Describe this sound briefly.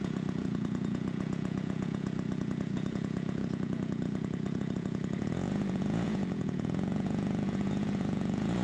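EME 60 gas engine of a radio-control model airplane running on its propeller, just started.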